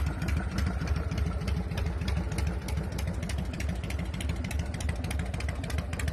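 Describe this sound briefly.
Harley-Davidson Evolution V-twin on a custom Softail chopper idling steadily through fishtail exhaust pipes, with a quick, even beat of firing pulses.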